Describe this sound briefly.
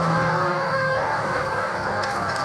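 NZR Tr-class diesel shunting locomotive running as it moves slowly along the track, with a steady engine note.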